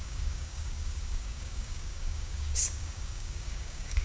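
Room tone of a pause in a talk: a steady low hum through the sound system, with one short soft hiss nearly three seconds in.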